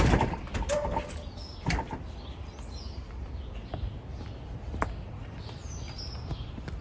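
A loud knock just after the start, then scattered footsteps on concrete steps and pavement, with small birds chirping in the background.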